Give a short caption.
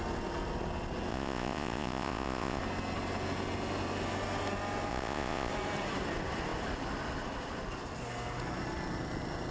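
Honda Cadet kart's single-cylinder four-stroke engine at racing speed, heard onboard: the revs climb along the straights and fall away into the corners.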